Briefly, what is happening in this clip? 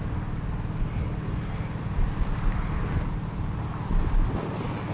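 Engine and road noise inside the cabin of a moving car, steady with a few short, louder low thumps.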